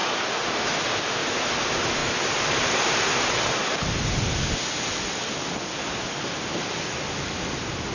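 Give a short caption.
Heavy storm surf rushing and breaking under strong wind, with wind buffeting the microphone.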